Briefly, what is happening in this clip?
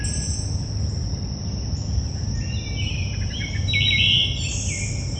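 Woodland ambience: an insect's steady high-pitched buzz runs throughout.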